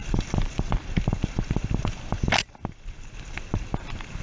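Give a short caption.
Mountain bike rattling over a rough dirt trail: a dense run of irregular knocks and clatters from the bike and its camera mount.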